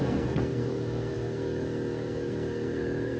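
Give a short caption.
A steady mechanical hum made of several held tones.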